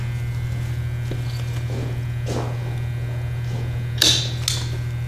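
Two sharp snips of hand pruning shears cutting evergreen boughs, about half a second apart, with faint rustling of the greens, over a steady electrical hum.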